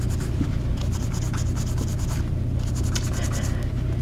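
A lint-free wipe soaked in nail cleanser rubbed quickly back and forth over cured gel nails: a run of soft, rapid scratchy strokes, wiping off the sticky inhibition layer.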